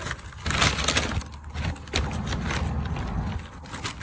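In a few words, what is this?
paper bag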